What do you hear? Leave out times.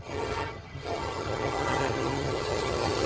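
Union Pacific freight locomotive's air horn sounding the grade-crossing signal.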